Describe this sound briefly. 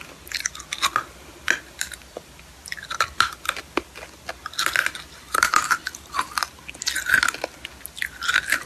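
Close-miked wet mouth sounds of a lollipop being sucked and eaten: short smacks and clicks in clusters.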